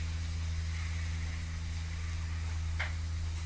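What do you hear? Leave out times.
Beef and garlic sizzling in an aluminium wok as a spatula stirs and scrapes them, with three sharp clicks of the spatula against the pan, over a steady low hum.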